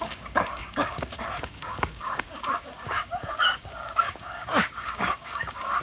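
A pit bull–Labrador mix panting hard in quick, even breaths, about three a second, while straining against its leash.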